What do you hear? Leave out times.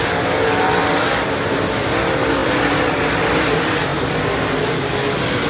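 Dirt-track modified race cars running on the track, engines wavering up and down in pitch.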